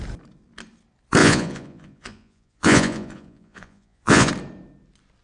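Three short bursts of a power impact wrench, about a second and a half apart, running down the bolts that hold the suction and discharge blocks to a Kimray glycol pump body. Faint clicks come between the bursts.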